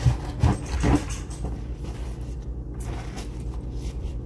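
A few light knocks in the first second as a washed acorn squash is handled, then soft rustling of a paper towel as it is wiped dry.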